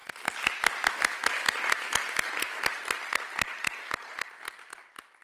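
Audience applauding, with one person's claps close to the microphone standing out, about four a second. The applause fades out near the end.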